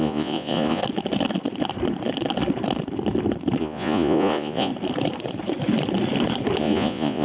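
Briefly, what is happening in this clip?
Mountain bike riding over rough dirt trail, heard through a camera mounted on the rider or bike: a constant, irregular rattling and knocking from the bike and its tyres on the bumpy ground, with a fluctuating rumble.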